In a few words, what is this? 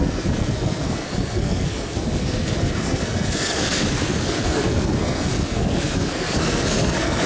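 ocean waves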